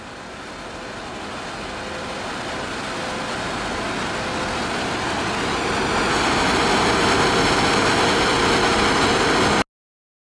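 Drilling rig machinery noise: a steady industrial noise with a faint hum, growing steadily louder throughout, then cutting off suddenly just before the end.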